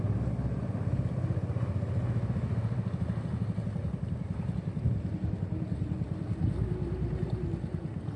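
Ketinting longtail outboard engine on a small wooden boat running steadily at speed across the river, growing slightly weaker and more uneven in the second half.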